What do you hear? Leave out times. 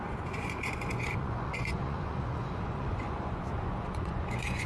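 Putty knife scraping stucco patch into the gap around a plastic electrical box in a stucco wall, in short strokes.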